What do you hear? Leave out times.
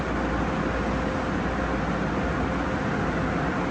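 Conveyor car wash tunnel equipment at work: spinning cloth wrap and rocker brushes scrubbing a foam-covered car amid spraying water. A steady rushing noise with a constant hum underneath.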